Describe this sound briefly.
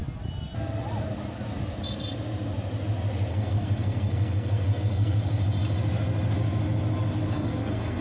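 Diesel locomotive of a passenger train passing close by, its engine running with a steady low drone as the coaches roll past.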